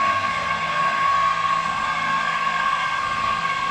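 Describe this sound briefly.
Benchtop milling machine running with a steady whine while a small end mill drills an angled steam hole through a model steam whistle casting.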